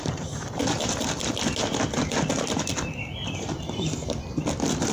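Lidded plastic container of shrimp bait in minced garlic, anise seed and cherry Kool-Aid being shaken by hand: a fast rattling against the plastic, in two bouts, the second starting near the end.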